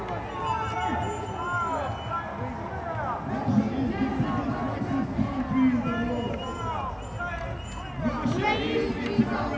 Downing St, London, UK - March Against Racism meets Anti-War Demonstration